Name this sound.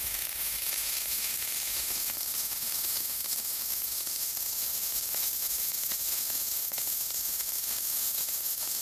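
frying food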